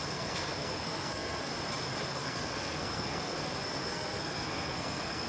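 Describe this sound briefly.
Chocolate bar conveyor line machinery running.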